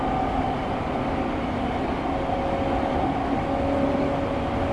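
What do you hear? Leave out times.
Running noise of a JR East E217 series motor car (Mitsubishi GTO-VVVF control, MT73 traction motors), heard from on board: a steady rumble with a low hum.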